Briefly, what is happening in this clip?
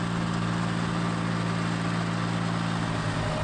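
Yanmar FX175 mini tractor's diesel engine running steadily under load while driving a rear-mounted rotary tiller through soil.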